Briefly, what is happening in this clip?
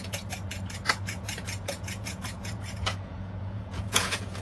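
A fork beating eggs in a bowl.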